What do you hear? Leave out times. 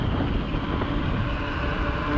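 Wind rushing over the microphone on a fast mountain-bike descent, with the hum of Schwalbe Nobby Nic knobby tyres rolling at speed.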